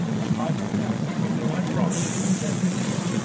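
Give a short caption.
Narrow-gauge train carriage running along the track.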